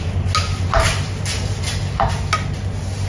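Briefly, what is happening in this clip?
Metal spatula and rice paddle knocking and scraping against an iron wok while folding heavy, sticky glutinous rice: scattered clinks.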